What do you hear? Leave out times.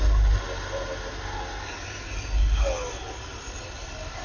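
Hand-held electric chainsaw running steadily as it cuts down through a tree log.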